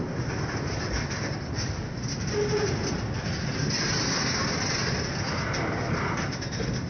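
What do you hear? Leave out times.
Freight train's container flat wagons rolling past close by, wheels clattering on the rails, with a steady high-pitched wheel squeal.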